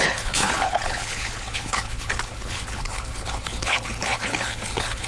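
Kitchen knife slicing through the skin and meat of a cooked pig's head on a wooden chopping block, with scattered small clicks and knocks of the blade.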